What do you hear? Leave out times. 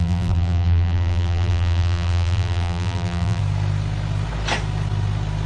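Mini excavator's diesel engine running steadily while the bucket digs through soil and brick rubble.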